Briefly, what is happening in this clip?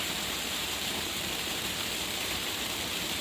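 Heavy rain pouring down steadily, a dense, even hiss.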